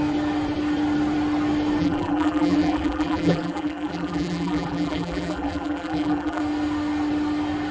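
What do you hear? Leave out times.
CNC router spindle running at speed while its bit engraves letters into a sheet, giving a steady high hum over the hiss of cutting.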